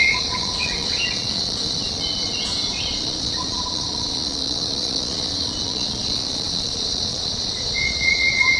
種瓜路, 埔里鎮桃米里 - Morning in the mountain
Early morning, Bird calls, Morning in the mountain
Zoom H2n MS+XY